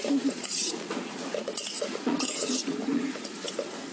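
A spoon stirring and scraping through chopped salad vegetables in a steel bowl, with clinks of metal on metal and several louder scrapes, the loudest a little past halfway.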